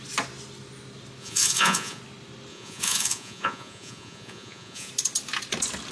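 Ratchet, 3/8-inch socket and extension clicking and clinking in short irregular bursts while turning out a quarter-turn oil drain plug, with a quick run of ratchet clicks about three seconds in.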